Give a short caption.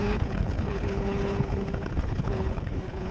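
Superkart's two-stroke engine at racing speed, its pitch climbing through each gear with a short break at every upshift.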